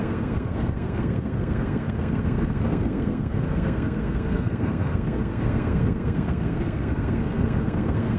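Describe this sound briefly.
Motorcycle engine running steadily at highway cruising speed, nearly buried under the loud rush of wind over the microphone.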